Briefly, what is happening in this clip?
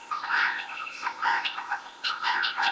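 Peacock calling repeatedly.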